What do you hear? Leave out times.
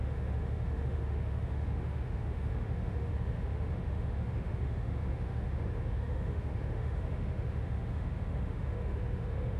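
Semi-truck cab at highway speed: a steady, loud low drone of engine and road noise, with a thin steady tone running through it.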